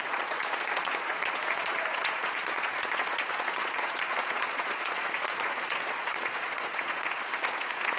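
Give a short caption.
Audience applause.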